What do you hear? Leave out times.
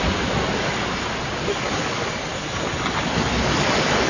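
Ocean surf breaking on a beach.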